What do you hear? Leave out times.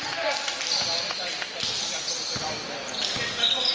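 Basketball bouncing on a court amid many voices, echoing in a large hall.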